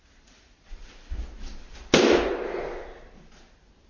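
A balloon bursting with one loud, sharp bang about two seconds in, ringing on for about a second in the bare room, after a few low thuds.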